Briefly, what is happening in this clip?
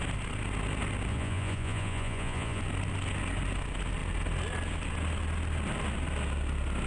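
Orion V transit bus under way, heard from inside the cabin: its Detroit Diesel Series 50G natural-gas engine gives a steady low rumble, with road noise over it.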